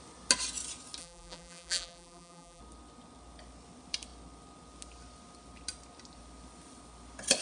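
Sparse, faint clinks and clatter of a serving utensil against the slow cooker's ceramic insert and a plate as potatoes and carrots are served, with a small flurry of clatter about three quarters of the way in. A faint steady hum lies underneath.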